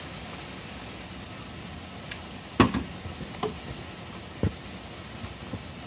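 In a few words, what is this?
pouring liquid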